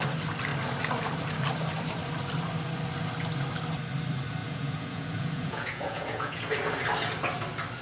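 Cooking oil pouring in a thick stream from a jug into an empty stainless-steel deep-fryer tank, splashing onto the wire rack. It starts suddenly and turns more broken and uneven about six seconds in.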